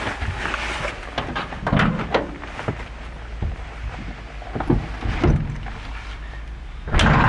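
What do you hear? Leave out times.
Rustling and several knocks of a backpack being put on and someone climbing out of a Dodge Sprinter camper van.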